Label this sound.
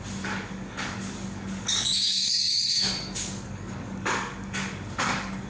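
parrot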